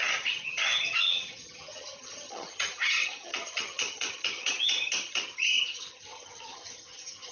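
Javan myna (jalak kebo) singing: a few harsh calls at the start, then, about three seconds in, a fast run of clicking chatter notes, about five a second, mixed with louder squawked notes.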